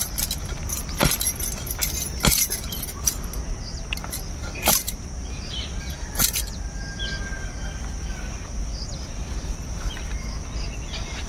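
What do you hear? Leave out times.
A digging bar (sabal) striking into soil to dig out a mushroom's deep root.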